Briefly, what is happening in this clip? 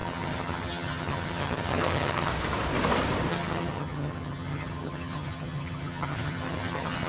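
Steady wind and sea-water noise at the shoreline, with a low steady hum underneath.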